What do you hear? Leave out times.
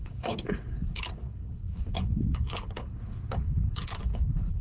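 Irregular metallic clicks and clinks of a hand tool, a socket worked against the 12-point starter mounting bolts, over a steady low rumble.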